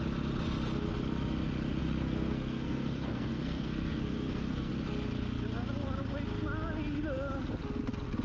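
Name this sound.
dirt bike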